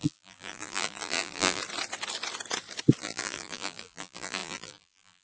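Foil trading-card booster pack being torn open by hand, its wrapper crinkling and crackling for about four seconds before stopping, with a soft knock partway through.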